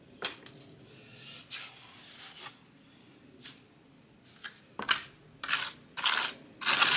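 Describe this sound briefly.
Hand masonry with a trowel, mortar and stone.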